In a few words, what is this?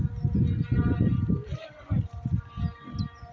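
bird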